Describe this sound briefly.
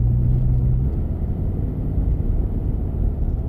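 Car engine and tyre noise heard from inside the cabin while driving slowly on a narrow winding road, a steady low rumble with the engine note rising and falling a little.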